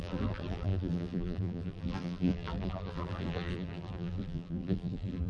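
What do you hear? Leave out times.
Double-bladed paddle dipping and splashing as a fishing kayak is paddled on open sea, with water washing along the hull and wind rumbling on the microphone.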